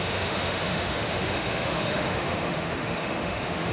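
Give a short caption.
Injection moulding machine running steadily through a moulding cycle.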